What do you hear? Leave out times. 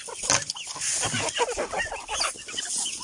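A flock of hens and a rooster clucking busily as they peck at freshly thrown feed, with short bursts of rustling noise now and then.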